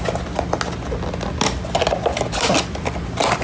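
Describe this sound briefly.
Packaging of a Funko Mystery Mini blind box being torn open and its foil bag crinkled by hand. The crinkling is irregular, with scattered sharp snaps.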